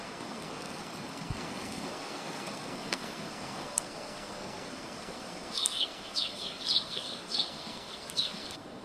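Steady rush of a woodland stream, with a bird calling in a quick run of sharp chirps for about three seconds just past the middle.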